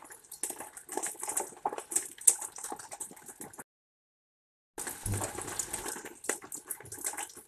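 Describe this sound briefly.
Rain dripping and pattering on a wooden feeder tray and deck: a dense, uneven run of small ticks, with a few low thumps.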